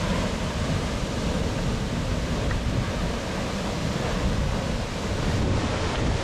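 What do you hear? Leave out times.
Waterfall pouring steadily, a constant loud rush of falling water.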